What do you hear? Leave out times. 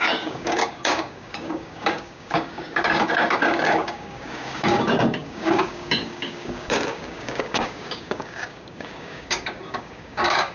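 Rusty steel tiller tines and their shaft clanking and clinking as the tines are worked off the transmission shaft by hand.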